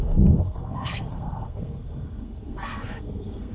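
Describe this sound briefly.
Fishing rod and reel being handled in a breeze: several short, low thumps and knocks over a steady low wind rumble on the microphone.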